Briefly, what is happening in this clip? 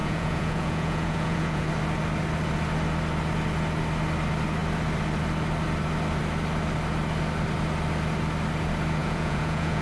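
Light aircraft's piston engine and propeller droning steadily in cruise flight, heard from inside the cockpit: an unchanging low hum under a steady rush of noise.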